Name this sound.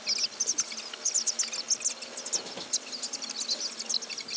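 chicken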